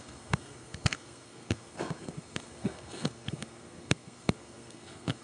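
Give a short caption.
Kitten batting and biting at a plastic wiffle ball: irregular taps, knocks and clicks at uneven intervals, over a faint steady hum.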